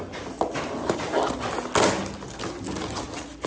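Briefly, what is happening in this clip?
Packaging being torn open and pulled apart by hand.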